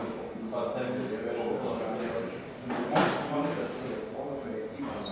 dresden airport, gambling joint
dresden airport, gambling & internet joint.
recorded apr 26th, 2009.
Dresden, Germany